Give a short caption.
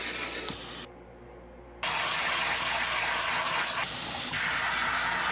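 Water from a kitchen sink sprayer and faucet running and splashing into the sink in several loud stretches that each start and stop suddenly.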